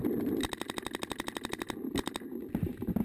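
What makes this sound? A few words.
paintball marker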